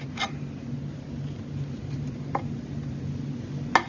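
Fingers poking and pressing clear slime topped with clay powder, giving a few separate soft pops or clicks, the loudest near the end, over a steady low hum.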